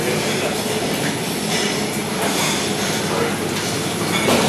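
Steady din of a busy breakfast dining room: many voices talking indistinctly in the background over a constant room noise.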